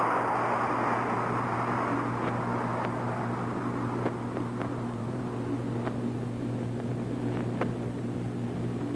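A rushing hiss that cuts in suddenly and slowly fades, over a steady low hum, with a few faint clicks.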